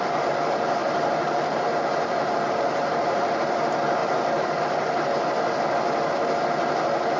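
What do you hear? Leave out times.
Milling machine running steadily as its spindle drives a drill bit into a broken-off exhaust manifold bolt in a Ford 460 cast-iron cylinder head, a constant machine drone with a steady whine.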